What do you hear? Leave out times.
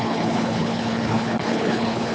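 Light propeller aircraft's engine and propeller droning steadily, heard inside the cabin on a landing approach.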